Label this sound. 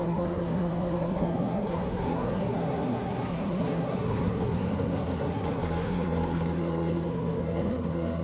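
light aircraft engine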